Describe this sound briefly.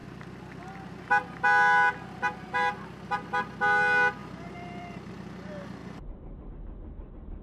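Car horns honking in short toots.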